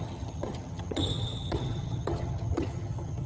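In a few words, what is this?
footsteps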